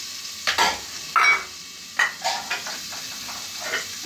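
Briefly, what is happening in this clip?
Steel ladle stirring and scraping in a pot where onions and kasuri methi (dried fenugreek leaves) are frying in oil, over a steady sizzle. There are a few sharp scrapes and clinks of metal on the pot.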